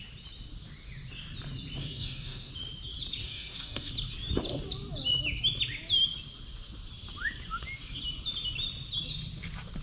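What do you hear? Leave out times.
Several woodland songbirds singing and chirping at once, with overlapping short calls and a fast trill.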